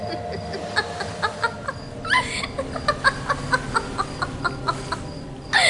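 A woman's nasty, cackling laugh: a quick run of short staccato bursts, with louder drawn-out cries near the middle and near the end, over a low steady drone.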